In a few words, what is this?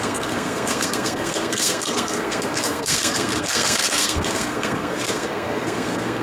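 card pack wrapper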